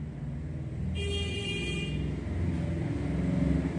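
A motor vehicle running, with a short horn sounding about a second in.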